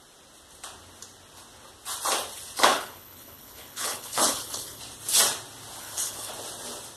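Fire in a glass-fronted wood stove, with disposable diapers burning on the logs, crackling and popping: about six sharp pops between a third of the way in and near the end, the loudest a little before the middle, over a quiet background.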